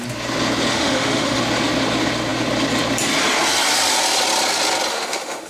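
Maytag Jet Clean Quiet Pack dishwasher running with a loud grinding rasp: a broken-off piece of the discharge pump housing rubbing on the pump impeller. It starts abruptly, has a low hum under it for the first three seconds, and dies down near the end.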